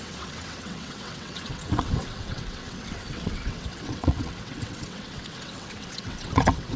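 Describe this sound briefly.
Asian small-clawed otters eating raw fish: wet chewing and crunching with many sharp clicks.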